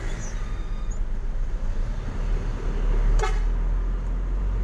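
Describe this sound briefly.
Truck's diesel engine running steadily while driving in traffic, a low rumble.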